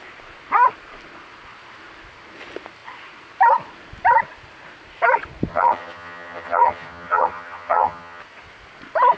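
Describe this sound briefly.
Hunting dog on the track of a wild boar, baying in short, high, separate barks.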